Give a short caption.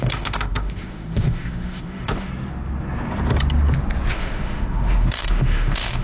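Hand socket ratchet clicking in irregular spells as it turns a bolt on a car seat rail, with metallic clinks of the socket and tool against the rail.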